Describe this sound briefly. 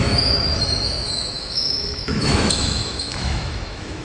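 Basketball bouncing on an indoor court, several heavy thuds at uneven spacing, with sneakers squeaking on the floor.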